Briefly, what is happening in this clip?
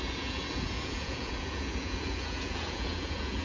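Freight train of tank cars rolling past, a steady low rumble of steel wheels on the rails.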